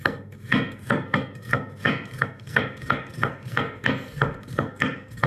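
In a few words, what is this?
knife chopping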